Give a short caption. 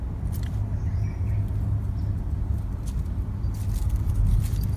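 Light rustling and scratching in short bursts as a kitten paws at a dangled stem toy on concrete strewn with dry leaves, over a steady low rumble.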